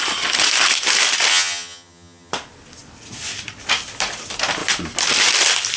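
Paper leaflets rustling and crackling as they are handled and shuffled, in several bursts with a couple of sharp taps between.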